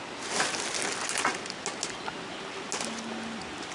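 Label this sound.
rustling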